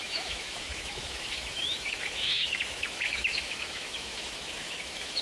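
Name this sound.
birds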